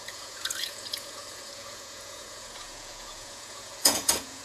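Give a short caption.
Egg custard mixture pouring and dripping through a fine wire-mesh strainer into a metal pan.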